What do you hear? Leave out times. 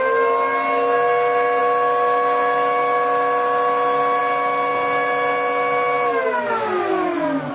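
Makita electric hand planer, mounted upside down as a bench jointer, running with a high whine.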